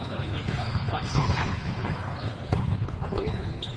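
Indoor volleyball gym: background voices, sneakers squeaking on the hardwood floor and a few sharp thumps of volleyballs being hit or bouncing, the loudest about two and a half seconds in.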